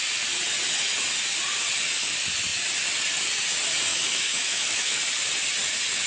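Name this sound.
pressure cooker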